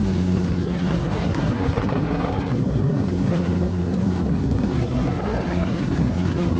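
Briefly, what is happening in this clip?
Quadcopter's electric motors and propellers humming, heard from the camera on the craft, with strong gusty wind buffeting the microphone.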